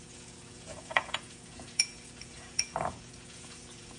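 A few light clinks and taps of metal spoons against dishes on a kitchen counter, two of them ringing briefly, over a faint steady hum.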